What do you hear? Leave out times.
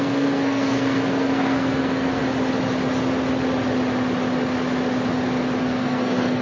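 Kubota M7-151 tractor's four-cylinder turbo diesel running at idle.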